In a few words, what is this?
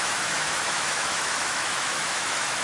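rain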